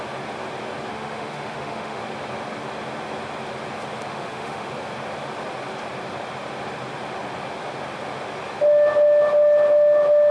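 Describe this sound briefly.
Barcelona Metro Line 10 train: a steady hum.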